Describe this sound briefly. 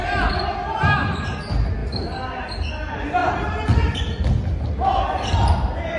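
Indoor basketball game in an echoing gym hall: a ball bouncing on the hardwood floor, players' shoes scuffing, and indistinct shouts and chatter from players and onlookers.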